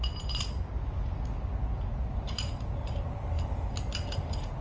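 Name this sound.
air hammer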